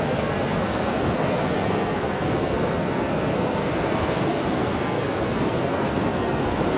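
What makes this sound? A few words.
ocean surf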